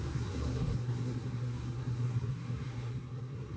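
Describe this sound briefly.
A large engine running steadily with a low hum.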